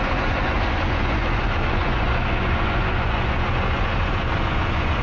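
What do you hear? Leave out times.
Diesel engine of a 1987 Peterbilt concrete mixer truck idling steadily.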